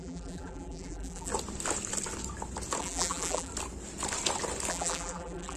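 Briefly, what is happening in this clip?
Gloved hands crushing and crumbling a soaked sand-cement block under water in a basin.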